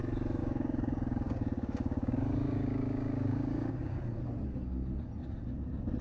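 Dirt bike engine running while riding a trail, heard close up from the rider's helmet. Its note climbs a little about one and a half seconds in, drops back as the throttle eases around three and a half seconds in, then picks up again near the end.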